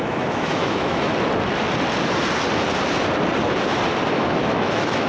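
Steady rush of wind buffeting an action camera's microphone while skiing downhill.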